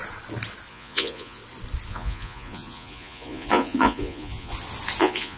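Steel slotted spoon clinking and tapping against a frying pan and a plate while batches of fried balls are lifted out of hot oil, with the sharpest knocks about three and a half seconds in and again near the end. A faint sizzle of deep-frying oil sits underneath.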